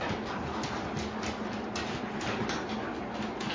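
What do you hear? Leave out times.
Irregular scuffs and taps of a person and a leashed dog walking across a plywood floor, the dog's claws clicking on the wood.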